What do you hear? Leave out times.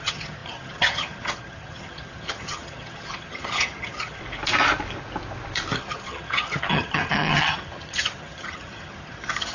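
A person chewing and biting fried chicken wings and french fries up close, with wet mouth clicks and crunches.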